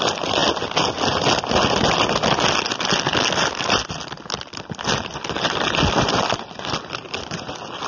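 Clear plastic wrapping crinkling and crackling as it is handled close to the microphone. The sound dies down about six seconds in, leaving a few faint clicks.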